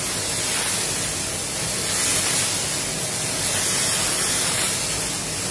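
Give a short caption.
Paint spray gun hissing as it sprays clear coat onto a car's panels.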